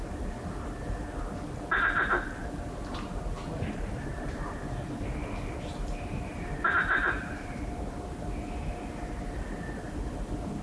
Botanical Gardens of Strasbourg University, Rue Goethe, Strasbourg, Frankreich - night frogs
night frogs in town during tteh confinement